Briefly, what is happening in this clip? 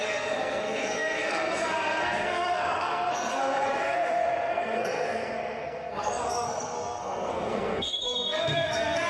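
Basketball being dribbled on a hardwood court, its bounces echoing in a large sports hall, mixed with players' shouts and calls during live play.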